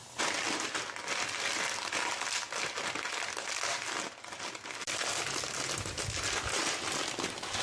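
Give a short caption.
Plastic instant-noodle wrappers crinkling as the packets are handled and emptied.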